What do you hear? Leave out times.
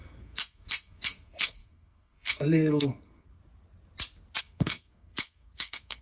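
A small steel ball-nose jeweler's hammer taps the underside of a scored fused-glass puddle to run the score.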